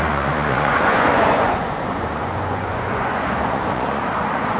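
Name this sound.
wind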